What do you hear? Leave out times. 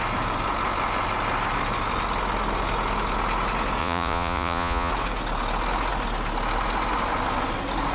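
KAMAZ 6x6 truck's diesel engine running under load while towing on a cable, its pitch rising now and then as it is revved.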